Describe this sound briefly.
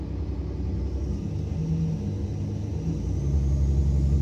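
Mercedes-Benz Citaro O530 bus's diesel engine heard from inside the bus, building up to a loud drone as the bus accelerates hard under kickdown.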